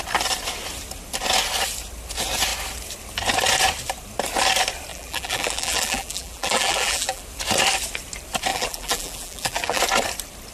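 A wooden branch raking and scraping through wet gravel, stones and leaf litter in a shallow stream bed. It comes in irregular strokes, with small stones clicking and knocking together.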